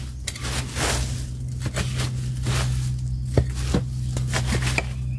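Irregular crunching and rustling of dry bamboo leaf litter and soil, with a steady low hum underneath.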